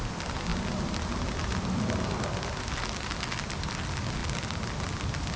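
Light rain with scattered drops ticking, under a steady low rumble of wind buffeting the microphone.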